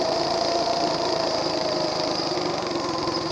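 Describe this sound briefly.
Small engine of a motorised wagon go-kart running under load, its pitch rising and falling over and over as the throttle is worked.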